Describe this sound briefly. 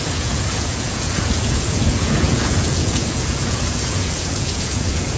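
Steady heavy rain hissing down in a winter thunderstorm.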